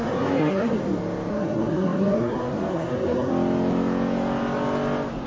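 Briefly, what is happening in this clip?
2004 Nissan Titan's V8 through JBA long-tube headers and an aftermarket cat-back exhaust, heard from inside the cab while accelerating.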